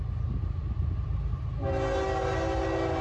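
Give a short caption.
Florida East Coast Railway GE ES44C4 freight locomotive sounding its multi-note air horn for a grade crossing.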